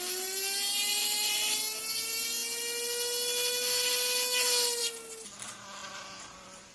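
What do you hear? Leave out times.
Small 12 V DC motor salvaged from a car CD player spinning up a gyroscope's metal flywheel.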